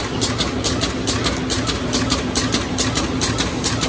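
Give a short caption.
Zipper pouch making machine running at speed.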